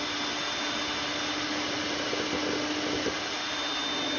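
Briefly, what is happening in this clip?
Electric hand mixer running steadily at one speed, its beaters whipping egg whites with the yolks added into a batter.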